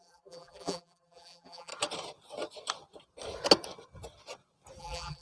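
Rexine cover being pulled and worked over the foam and rusted steel base of a Honda CD-70 motorcycle seat: irregular rubbing and scraping, with a couple of sharp clicks, the loudest about three and a half seconds in.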